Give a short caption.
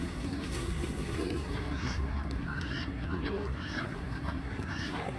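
Mallard ducks and other waterbirds calling in scattered short calls, over a steady low rumble.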